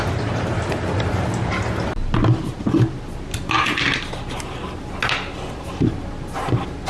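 Steady hiss of rainfall, cut off suddenly; then a metal spoon clinking against a ceramic coffee mug, a handful of sharp clinks about a second apart.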